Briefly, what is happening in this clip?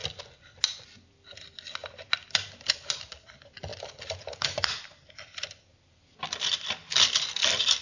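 Plastic LEGO Technic beams and gears clicking, snapping together and rattling as they are handled and assembled, mixed with the rustle and clatter of a plastic rainbow spring toy being stretched and flexed. Irregular sharp clicks.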